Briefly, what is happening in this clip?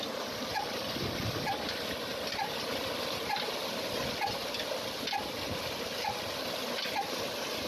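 Ruston Hornsby single-cylinder diesel engine running slowly.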